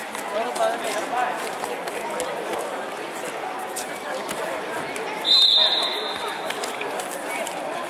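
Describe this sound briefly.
Murmur of voices and chatter echoing in a sports hall during a wrestling bout.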